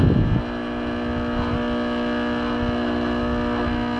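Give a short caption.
Eureka Edge Kleener upright vacuum's motor running with a loud, steady whine while it overheats and smokes on its way to burning out.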